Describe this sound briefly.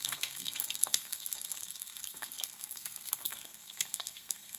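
An egg frying in hot oil in a small frying pan, sizzling with a steady crackle of many small pops.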